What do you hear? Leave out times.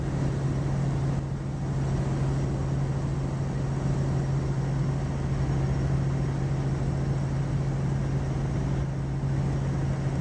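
Helicopter in steady cruising flight heard from on board: the rotor and engine make a loud, steady drone with a strong low hum over a broad rushing noise.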